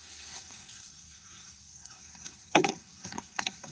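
A plastic bottle plunged into a bucket of well water to refill it: one loud splash nearly three seconds in, then several short splashes and knocks as it is worked under the water.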